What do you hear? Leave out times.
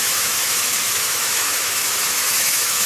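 N-gauge KATO KiHa 283 series model diesel train running on its track.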